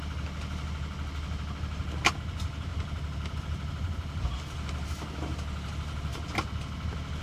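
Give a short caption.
Wind and rough sea rushing around a small sailing yacht over a steady low drone, with a few sharp knocks scattered through.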